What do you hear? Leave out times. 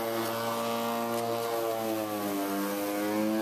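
Black & Decker cordless electric mulching lawn mower running as it is pushed across the grass, a steady motor-and-blade hum whose pitch dips and recovers a few times.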